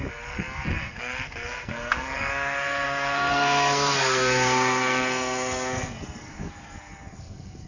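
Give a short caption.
Piaggio Zip scooter with a Malossi MHR 180cc two-stroke kit accelerating hard toward and past.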